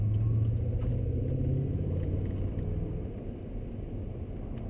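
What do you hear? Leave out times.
E39 BMW M5's 4.9-litre V8 heard from inside the cabin under way, its note rising and falling with the throttle.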